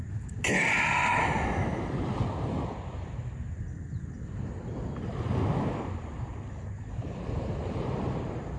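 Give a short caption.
Surf washing onto the shore in slow repeating swells, with wind on the microphone.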